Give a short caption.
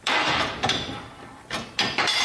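Hand-pumped Sealey hydraulic shop press at work pressing a sprag bearing out of an e-bike motor's pulley: a few metal clicks as the part is set in place.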